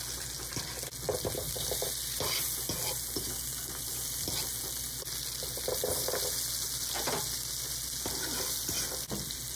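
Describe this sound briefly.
A skin-on fish fillet and chopped vegetables frying in oil in a nonstick frying pan.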